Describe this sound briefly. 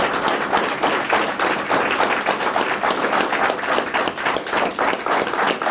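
A small group of people applauding.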